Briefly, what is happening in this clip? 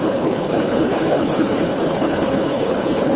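Class 60 diesel-electric locomotive running steadily with a constant high hum while its train of cement tank wagons slows and stands waiting at a signal.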